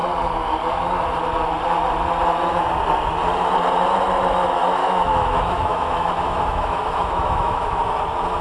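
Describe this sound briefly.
AEE AP10 Pro quadcopter's propellers buzzing as it flies close by, the pitch wavering up and down as the motors change speed.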